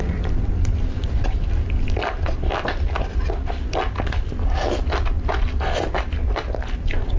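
Close-miked chewing and biting of a mouthful of enoki mushrooms in chili oil: a dense run of quick wet crackles and crunches, over a steady low hum.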